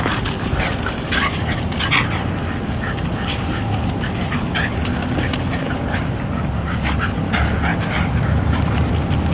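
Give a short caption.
Two Shiba Inus play-wrestling, giving many short, scattered dog noises.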